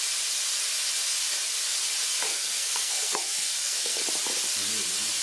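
Chicken pieces sizzling steadily in a frying pan on full heat. A few clicks of the opened tin can being handled come past the middle, and near the end the liquid from the can of peas pours out into a plastic tray.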